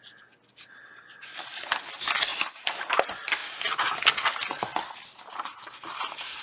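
Paper rustling and crinkling as the pages of a model kit's instruction booklet are turned and handled, starting about one and a half seconds in.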